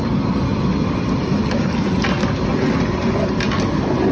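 A long steel ladle stirring in a large aluminium pot of pav bhaji, giving a few short metallic knocks, over a steady low rumble.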